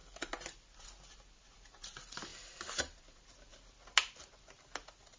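Mostly quiet handling of a patterned-paper card box: faint scattered taps and short rustles of card, with a sharper click about four seconds in.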